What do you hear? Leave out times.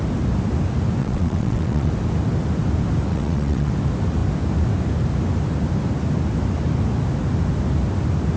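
Steady static noise, deep rather than hissy, with most of its weight in the low end and no change in level.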